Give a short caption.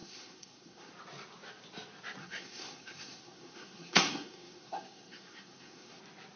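Welsh corgi puppy panting as it play-wrestles a ferret on a blanket.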